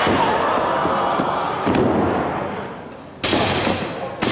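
Wrestlers' bodies slamming onto the ring mat. One loud impact at the start trails off over about two seconds, then two more sharp impacts come about a second apart near the end, echoing in the hall.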